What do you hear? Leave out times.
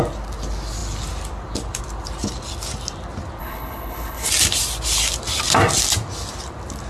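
Food being chopped with a knife.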